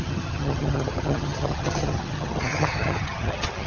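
Wind rumbling on a phone's microphone over the low, steady noise of city street traffic, with a few faint handling clicks as the phone is held and touched.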